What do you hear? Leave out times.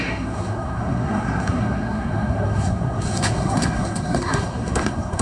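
Two drawn-out animal calls.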